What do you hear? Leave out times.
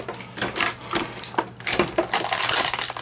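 Action figure packaging being handled and opened, cardboard box and plastic tray.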